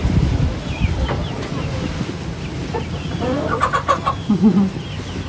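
Hen clucking softly in the coop, with faint high chirps throughout and a short run of louder clucks about three to four seconds in.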